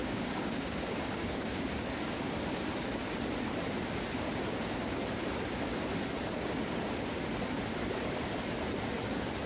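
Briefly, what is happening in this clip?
Mountain stream in spate after heavy typhoon rain, white water rushing loudly and steadily over rocks.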